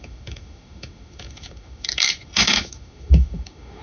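Plastic Lego bricks clicking as a piece is pulled off a small built model: two sharp clicks about two seconds in, then a soft low knock.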